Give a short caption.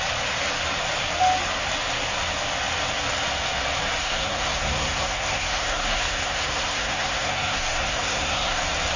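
Small fish and vegetable strips frying in oil in a wok, a steady, even sizzle.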